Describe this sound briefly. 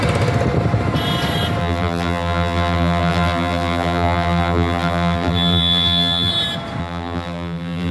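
Street traffic heard from a moving vehicle: steady engine and road noise with a droning whine that drifts slowly in pitch.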